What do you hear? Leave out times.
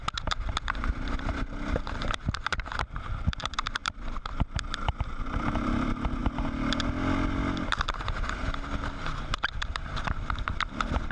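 Dirt bike engine running hard on a rough trail.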